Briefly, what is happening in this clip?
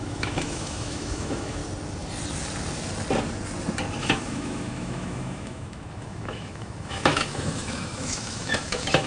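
Beef strip loin roast sizzling as it sears over direct charcoal heat on a kettle grill's grate.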